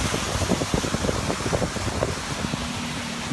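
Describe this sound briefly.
Wind buffeting the microphone over the rush of water along the hull of a moving pontoon boat, in uneven gusts.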